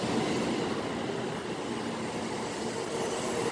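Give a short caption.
Kyushu Shinkansen 800 series train departing.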